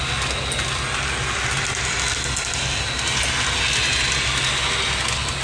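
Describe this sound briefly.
A model tram running round a small diorama track.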